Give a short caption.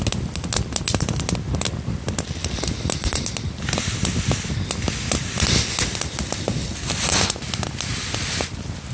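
Small wood fire of dry twigs and kindling crackling, with irregular sharp snaps and pops, sometimes several in quick succession.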